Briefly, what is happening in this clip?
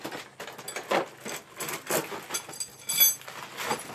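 Steel trap chain clinking and paper and cardboard rustling as a chained steel trap is pulled out of its packaging, with irregular knocks and a few sharp ringing clinks.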